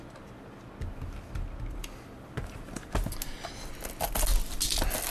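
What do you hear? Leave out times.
Plastic wrapping on a cardboard trading-card box being slit with a small hand cutter and torn open, with crinkling and tearing.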